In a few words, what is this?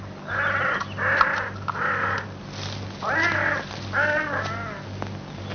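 crow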